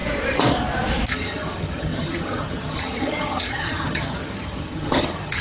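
Hand mixing oil into flour in a steel bowl: faint rubbing of the flour with scattered light metallic clicks, about eight in all, each short and sharp.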